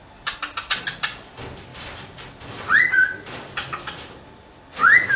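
Cockatiel whistling twice, about two seconds apart, each whistle a quick rising note that drops to a short held tone. A quick run of clicks comes before the first whistle.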